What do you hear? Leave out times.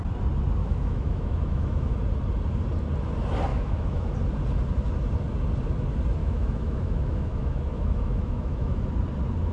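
Steady low road and engine rumble of a Mercedes-Benz 190E (W201) heard from inside its cabin while it drives along at cruising speed.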